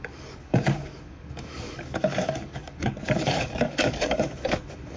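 Small cardboard box being handled and turned over: a sharp knock about half a second in, then a run of scraping and tapping against the cardboard.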